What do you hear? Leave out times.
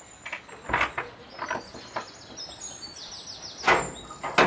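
A wooden door being worked shut and latched.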